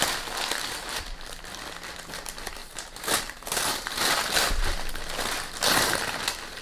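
Brown paper wrapping crinkling and rustling as hands unwrap a package, unevenly, louder in stretches around the middle.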